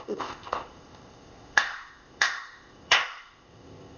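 Three single sharp hand claps, about two-thirds of a second apart, each followed by a short room echo. They come after a little soft laughter.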